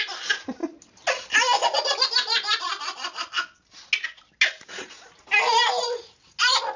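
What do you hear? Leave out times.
Baby laughing in several long, high-pitched fits of rapid laughter, with short pauses between the bouts.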